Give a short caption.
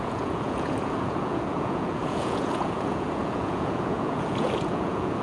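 Steady rush of a fast-flowing, muddy river running over rough shallows, with faint small splashes now and then.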